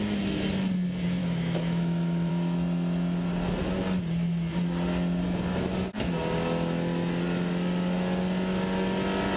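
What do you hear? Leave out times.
SEAT Supercopa race car's engine at racing speed, heard from inside the stripped cockpit: revs climbing under load.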